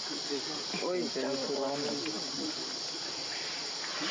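Insects droning steadily in one constant high-pitched tone. A short voice-like sound rises over it about a second in.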